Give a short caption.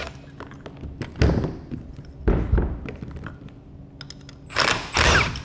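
Cordless drill driver running in repeated short bursts as it backs out the screws holding a sandblast metering valve's top cap.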